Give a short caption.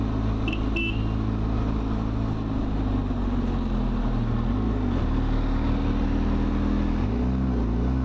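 Benelli TRK 502X's parallel-twin engine running as the motorcycle rides a winding uphill road, its pitch rising and falling several times as the throttle opens and closes.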